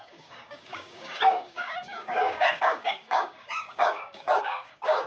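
Several dogs barking over one another in a steady string of short barks, with a few higher yips among them.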